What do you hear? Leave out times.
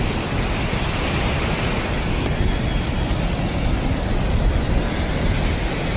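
Steady rushing of a mountain stream and waterfall over rocks, with wind buffeting the microphone.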